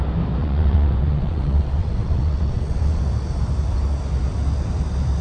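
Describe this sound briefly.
Steady, loud low rumble of wind buffeting the microphone outdoors.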